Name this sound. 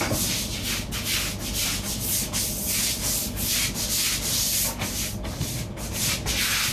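scrubbing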